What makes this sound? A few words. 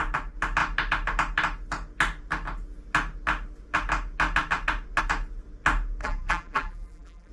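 shotgun shell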